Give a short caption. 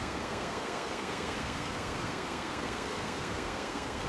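Ocean surf breaking and washing over rocks below the bluff, a steady rushing hiss. Wind buffets the microphone with a few low rumbles late on.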